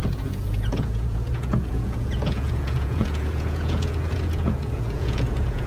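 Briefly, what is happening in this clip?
Heavy rain falling on a car's roof and windshield, heard from inside the cabin as a dense patter of drop hits over a steady low rumble.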